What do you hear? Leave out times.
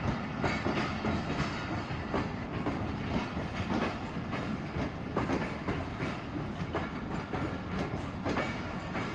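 Passenger train coaches rolling past, their wheels clicking steadily over the rail joints.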